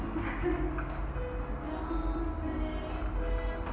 Descripción
Sonido tónico: Agua fluyendo, música de ambiente
Señal sonora: Utensilio dental, intervención odontólogo
Micrófono dinámico (Celular)
Altura 1 metro
Duración 3:11
Grabado por Luis Miguel Henao y Daniel Zuluaga